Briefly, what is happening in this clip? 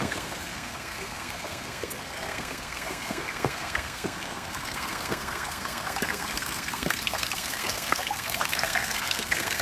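Spring water trickling from a metal spout and splashing into a stone basin.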